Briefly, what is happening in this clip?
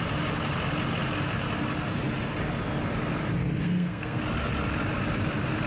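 Lifted 2004 Duramax LLY diesel pickup driving slowly on beach sand, its engine running steadily, under heavy wind noise on the microphone.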